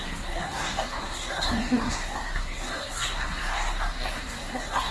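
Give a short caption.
Hot-spring bath water lapping and splashing lightly as a bather moves her hands through it, with scattered small drips and trickles.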